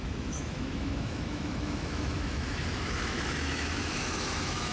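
A double-decker bus's engine running as the bus pulls past close by. A steady low rumble and hum grows into a fuller, hissier rush of engine and tyre noise in the second half, as the bus draws alongside.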